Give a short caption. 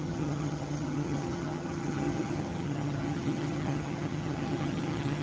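SANY SY135C tracked excavator's diesel engine and hydraulics running steadily under load as it digs and swings, a constant drone with a few steady tones and little change in level.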